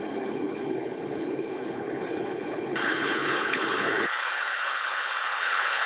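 Propane forge burner hissing steadily. Its tone changes abruptly, turning brighter about two and a half seconds in and losing its low rumble a second and a half later.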